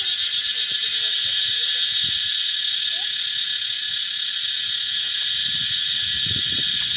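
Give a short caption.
A chorus of insects buzzing steadily and high-pitched.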